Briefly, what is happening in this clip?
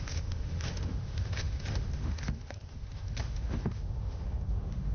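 Wind rumbling on a helmet-camera microphone, with irregular rustling and crunching of dry palm fronds and climbing gear as the climber moves.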